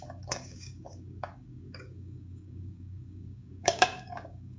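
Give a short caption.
Metal spoon clinking and scraping against a stainless steel bowl as corn chaat is spooned out and served, in about ten scattered knocks over a steady low hum.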